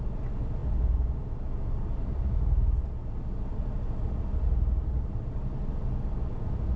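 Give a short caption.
A car driving along a road: a steady low rumble of tyre and engine noise.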